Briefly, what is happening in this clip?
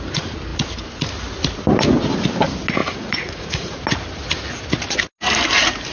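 Knife chopping on a wooden cutting board.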